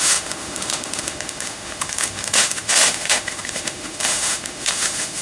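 Plastic pieces of a Dayan + MF8 pentahedron twisty puzzle clicking and scraping as its layers are turned by hand. The clicks come irregularly, with two louder clacks near the middle. The puzzle turns stiffly.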